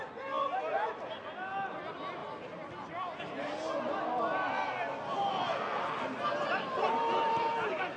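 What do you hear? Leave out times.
Players and a small crowd shouting during a floodlit football match, with an occasional thud of the ball.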